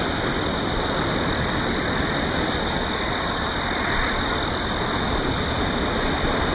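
Cricket chirping in a steady, even rhythm, about three to four high chirps a second, over a steady background hiss.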